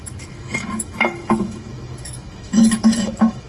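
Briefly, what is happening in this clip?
Porcelain figurines being picked up and set down in a glass showcase, clinking and knocking against the glass shelf and each other: a string of separate sharp clinks.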